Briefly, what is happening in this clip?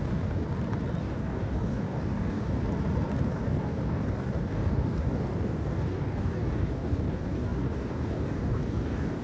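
Rain crackling on an umbrella overhead, a steady dense patter of drops, over a continuous low rumble.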